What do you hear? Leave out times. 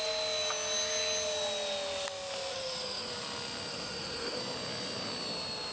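Radio-controlled model helicopter's motor and main rotor whining steadily.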